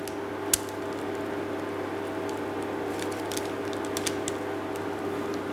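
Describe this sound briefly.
Paper crinkling softly as it is peeled off a tart.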